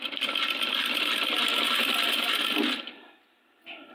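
Old black domestic sewing machine stitching at speed, a fast steady clatter of the needle mechanism that stops abruptly about three seconds in.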